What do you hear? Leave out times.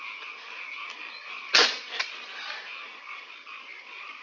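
A steady background chorus of small calling animals, with two sudden loud noises on top.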